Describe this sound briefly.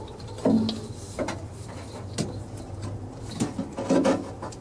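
Scattered light clicks and knocks of hands handling a distributor and engine-bay wiring and hoses, at irregular intervals.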